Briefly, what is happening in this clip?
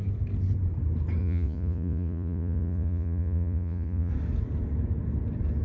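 Steady low rumble of a car driving on the road, engine and tyre noise heard from inside the moving car's cabin.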